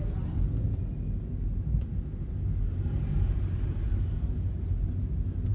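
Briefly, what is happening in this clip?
Steady low rumble of a car's engine and road noise heard from inside the cabin as it creeps through slow city traffic.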